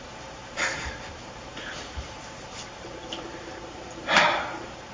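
A man breathing noisily through the nose or mouth, twice: a short breath just under a second in and a louder, longer one about four seconds in.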